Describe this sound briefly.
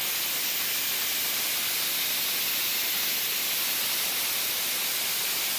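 Dry ice blasting nozzle running: a loud, steady hiss of compressed air and dry ice pellets scouring limescale off a metal tread plate.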